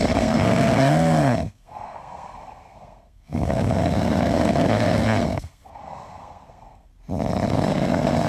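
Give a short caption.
A sleeping kitten snoring loudly.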